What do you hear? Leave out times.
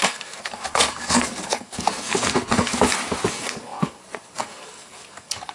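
A corrugated cardboard shipping box being opened by hand: irregular scrapes, taps and rips on the cardboard as the top is worked open.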